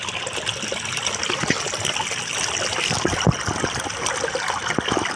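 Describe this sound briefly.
Shallow water running fast through a grassy channel, a steady trickling and burbling, with a few short sharp clicks scattered through it.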